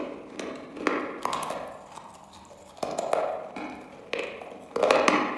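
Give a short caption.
Dry chalk chunks being bitten and chewed: a sharp crunching snap with each bite.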